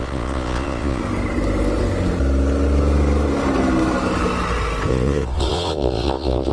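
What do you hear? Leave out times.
BMW X3 M40i's 3.0-litre turbocharged B58 straight-six running through an aftermarket valved sport exhaust with free-flow downpipes.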